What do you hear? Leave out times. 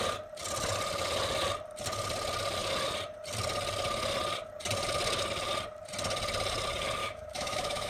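A long-handled turning tool cutting a large redwood blank spinning on a wood lathe: a continuous rasping cut over a steady whine.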